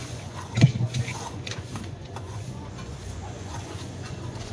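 Dry puffed-rice mix poured into a newspaper cone, with light clicks and rustles, and one sharp knock about a second in.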